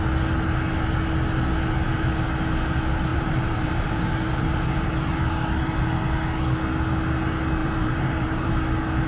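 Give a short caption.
Handheld electric heat gun running, a steady fan whir and rush of hot air, as it heat-shrinks tint film onto a curved rear windshield.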